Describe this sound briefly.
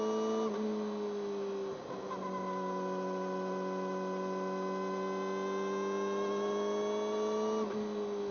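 Yamaha YZF-R6's inline-four engine through an Akrapovic megaphone slip-on exhaust, running at high revs with its pitch slowly climbing.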